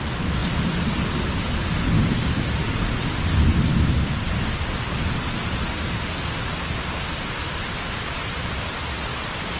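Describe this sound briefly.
Steady rain falling throughout.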